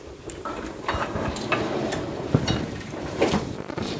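Handling of a bicycle handlebar and a tangle of electrical cables: scattered light clicks and rustling, with a few sharper ticks.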